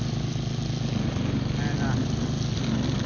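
Small engine running steadily at a constant speed, as from a walk-behind lawn mower cutting down a garden row.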